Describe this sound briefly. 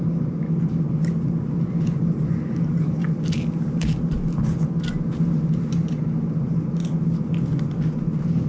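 Small clicks and taps from handling a small FPV drone frame and its parts by hand, four of them sharp and clearly louder, spread over the stretch, with fainter ticks in between. A steady low hum runs underneath.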